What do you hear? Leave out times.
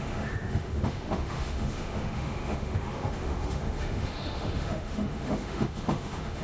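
Suburban HÉV train running on rails, heard from inside the carriage: a steady rumble with frequent short clacks of the wheels over rail joints.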